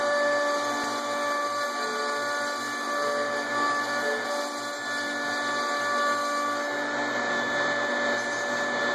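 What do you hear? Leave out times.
Precix Industrial 11000 CNC router running steadily as its spindle cuts lettering into a sheet: a continuous high whine over a cutting hiss.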